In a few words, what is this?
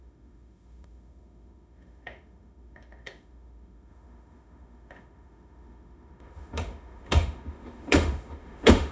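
metal knocking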